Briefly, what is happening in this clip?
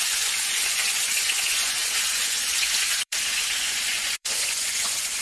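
Chicken pieces sizzling in hot oil in a frying pan, being browned before they are finished in the oven.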